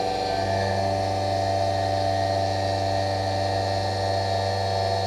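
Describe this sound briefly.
Tormach 1100MX CNC mill's spindle running a 3/8-inch Kennametal HARVI III end mill at 5800 RPM, side-milling 1018 steel at 100 inches per minute: a steady, loud machining whine made of several steady tones.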